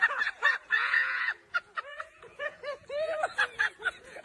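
A person laughing hard in short, repeated bursts of snickering.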